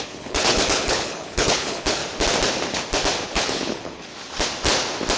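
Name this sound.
fireworks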